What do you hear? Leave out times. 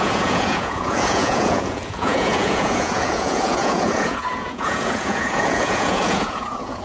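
Losi Super Baja Rey 2.0 RC desert truck on 8S LiPo power driving on loose gravel: brushless motor whine and tyres scrabbling through stones, surging and dropping with the throttle.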